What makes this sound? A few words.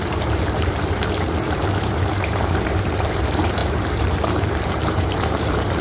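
simmering food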